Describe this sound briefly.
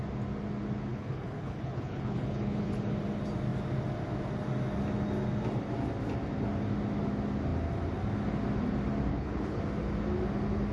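MTR M-Train electric multiple unit heard from inside a passenger car pulling away from a station. A steady electrical hum comes first.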